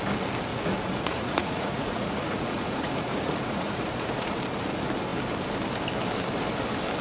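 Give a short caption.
Steady rain falling on a car, heard from inside the cabin.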